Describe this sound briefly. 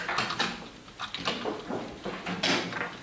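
Irregular sharp clacks of chess pieces set down on the board and the buttons of mechanical analog chess clocks pressed during fast blitz play.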